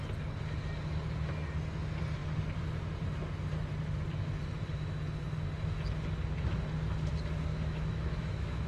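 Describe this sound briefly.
Heavy earthmoving machinery's diesel engine running steadily.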